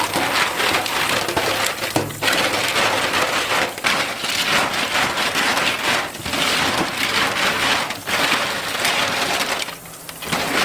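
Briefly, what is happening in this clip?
Tap water running hard onto a heap of clams in a stainless steel sink, with shells clattering and scraping as they are scrubbed and stirred by hand.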